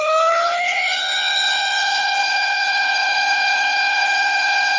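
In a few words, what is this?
siren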